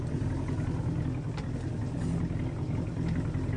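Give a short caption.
Boat engine running at a steady speed, heard from aboard: a loud, even low drone.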